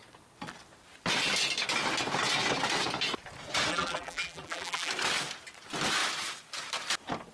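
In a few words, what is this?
scrap metal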